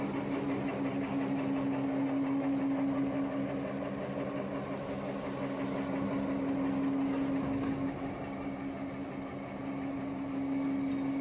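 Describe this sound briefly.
Automatic napkin paper folding and stacking machinery running.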